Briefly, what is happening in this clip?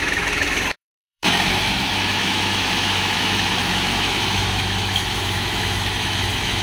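Swaraj tractor diesel engines running steadily under load while hauling a sand-loaded trailer through shallow river water.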